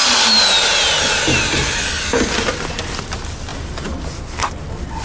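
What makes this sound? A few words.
power tool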